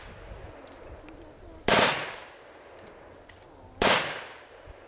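Astra 902 machine pistol in .30 (7.63 mm) Mauser firing two short bursts about two seconds apart, each ringing off after it.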